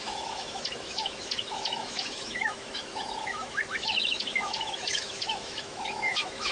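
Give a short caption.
Birds chirping.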